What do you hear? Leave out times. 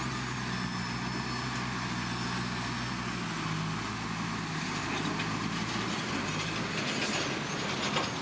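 Heavy diesel earthmoving machinery running steadily.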